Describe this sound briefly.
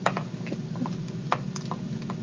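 Blood dripping into the plastic burette chamber of an IV blood-infusion set as it fills: faint, irregular drips and ticks over a steady low hum.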